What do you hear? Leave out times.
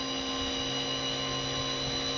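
CNC milling machine's spindle running at speed while a pointed engraving cutter scribes a shallow pass into a steel muzzle brake.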